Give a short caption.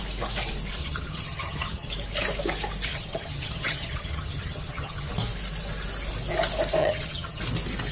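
A kitchen tap runs steadily into a stainless steel sink while hands rinse and turn over red peppers under the stream, with irregular small splashes and wet handling sounds.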